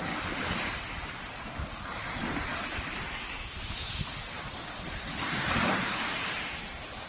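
Small waves washing up and lapping on a coarse sand and shell-gravel shore, swelling about half a second in and again about five and a half seconds in, with wind rumbling on the microphone.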